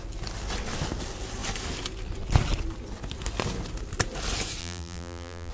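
Eggplant leaves rustling and crinkling as hands push through the foliage, with a few sharp clicks, the clearest about three and nearly four seconds in.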